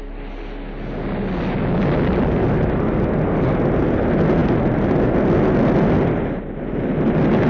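Rocket engines firing at liftoff: a loud, dense rumble that swells in about half a second in and briefly drops twice, about two-thirds of the way through and just before the end.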